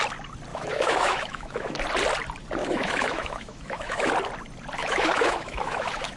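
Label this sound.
water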